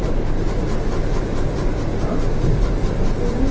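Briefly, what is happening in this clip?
Graphite pencil shading on drawing paper: the lead scratching steadily across the paper in continuous small strokes.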